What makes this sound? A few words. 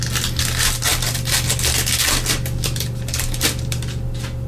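card pack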